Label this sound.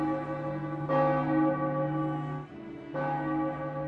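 church bell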